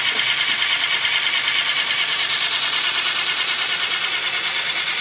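Electric motor of a tool-grinder setup running steadily, with a fast, even pulsing and a hissing whine.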